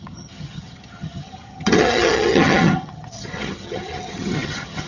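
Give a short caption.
A spoon stirring and scraping through wet spice paste in a cooking pot.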